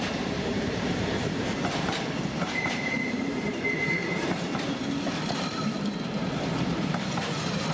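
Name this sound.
freight train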